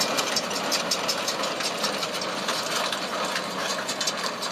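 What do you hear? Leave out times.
Fendt tractor's diesel engine running steadily under load while pulling a loaded forage wagon on a steep slope.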